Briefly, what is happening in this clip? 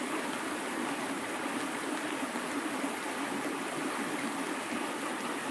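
River water flowing steadily, a constant rushing of the current.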